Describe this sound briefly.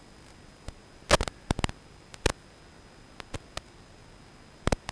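Hiss and static on the audio of an analog FPV video feed, with a faint steady high whine underneath.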